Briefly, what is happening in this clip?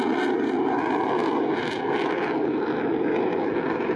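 Saab SK 35 Draken jet fighter flying past, its engine a loud, steady rushing noise.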